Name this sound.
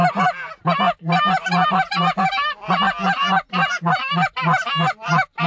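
goose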